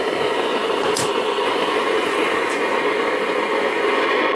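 Pye P114BQ valve radio's loudspeaker giving a steady hiss of static while the tuning dial is turned, with a sharp click about a second in. Near the end the hiss grows louder and a station starts to come through.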